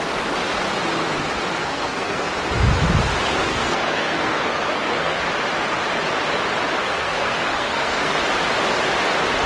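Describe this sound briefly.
Small sea waves washing onto a sandy beach.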